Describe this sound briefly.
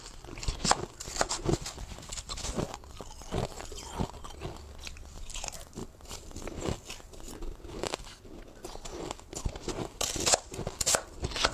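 Shaved ice being bitten and chewed, with a dense run of sharp, irregular crunches.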